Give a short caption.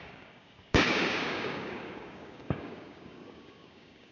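5-inch canister artillery shells bursting overhead.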